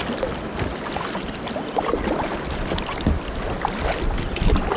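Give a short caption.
Kayak being paddled on a river.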